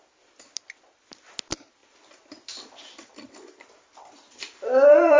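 Scattered small clicks and knocks of a phone being handled and turned around, with one sharp click about one and a half seconds in. About four and a half seconds in, a loud drawn-out voice-like tone with a slight waver begins.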